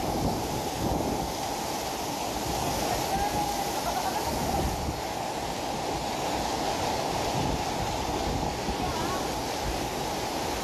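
Steady rush of water pouring over the concrete overflow weir of a full village tank and tumbling down over rocks.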